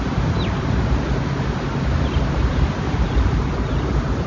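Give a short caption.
Steady low rumble of wind on the microphone.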